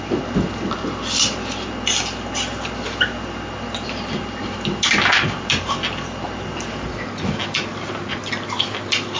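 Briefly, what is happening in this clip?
Close-miked mukbang eating of fresh fruit.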